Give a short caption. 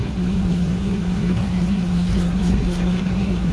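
Telehandler's diesel engine running steadily, its note rising briefly a couple of times.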